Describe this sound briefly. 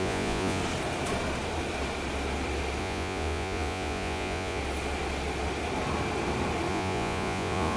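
Inside a 2012 NABI 40-SFW transit bus on the move, heard from the rear seats: its rear-mounted Cummins ISL9 diesel running under steady cabin and road noise, with a thin steady whine.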